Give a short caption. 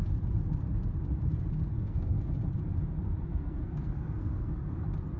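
Road noise inside a moving car's cabin: a steady low rumble of tyres and engine at highway speed.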